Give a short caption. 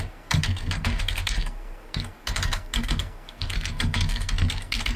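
Typing on a computer keyboard: quick runs of keystrokes, broken by a few short pauses.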